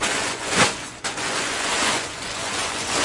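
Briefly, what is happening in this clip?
Rustling and crinkling of a white printed wrapping and stiff tulle layers as a gown is unwrapped and lifted out of a cardboard box.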